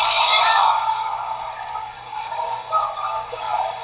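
Thin, tinny show audio with almost no low end: a crowd of protesters chanting slogans. The voices are loudest in the first second and fade to a fainter haze.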